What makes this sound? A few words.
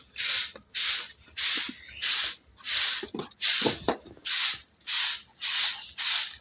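hissing swish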